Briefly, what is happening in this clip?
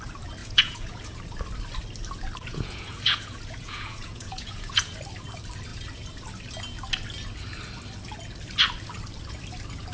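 Close-miked wet kissing smacks, scattered irregularly through the stretch, mixed with water dripping.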